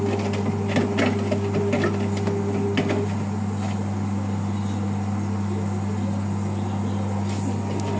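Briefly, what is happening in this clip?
Brandt top-loading washing machine running with a steady mechanical hum and light ticking.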